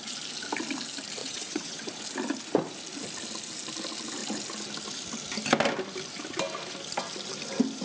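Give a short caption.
Kitchen tap running into a sink, with now and then a sharp clink or knock of dishes and pans.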